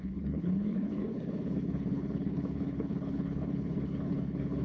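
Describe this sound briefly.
2010 Jaguar XK's 5.0-litre V8 through a Spires Stage 2 stainless steel exhaust, revved while stationary.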